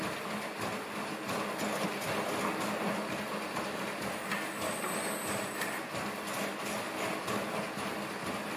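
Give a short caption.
ANYmal B quadruped robot stepping in place: a steady mechanical whir from its joint actuators under a continuous rapid clatter of footsteps and joint clicks.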